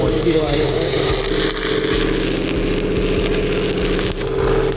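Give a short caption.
Stick welding on a steel pipe.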